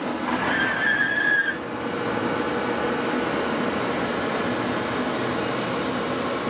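Robotic cartridge accessor of a Quantum Scalar i6000 tape library travelling on its rail: a steady mechanical whir, with a brief high squeal from about half a second to nearly two seconds in.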